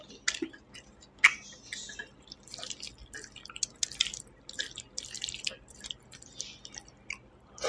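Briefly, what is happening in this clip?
Fingers mixing and squishing rice with dal and vegetables, a run of short wet, sticky clicks and squelches, with chewing and mouth sounds.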